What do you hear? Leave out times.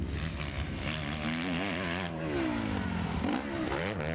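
Several motocross bike engines running together, idling and revving at the starting gate, their pitch rising and falling again and again.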